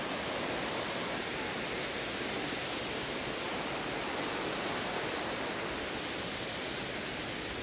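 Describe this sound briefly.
Rushing water of a rocky mountain river tumbling over rapids, a steady even rush with no let-up.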